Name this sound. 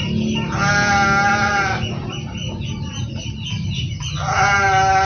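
goat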